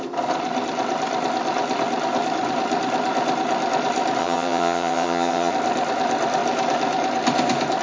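Home sewing machine stitching through fabric and a paper foundation pattern at a steady speed: a constant motor whine with fast, even needle ticks. It starts just after the opening and stops abruptly shortly before the end.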